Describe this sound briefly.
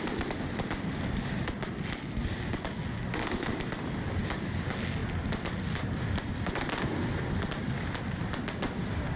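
Fireworks display: aerial shells bursting overhead with dense, rapid crackling and banging that never lets up.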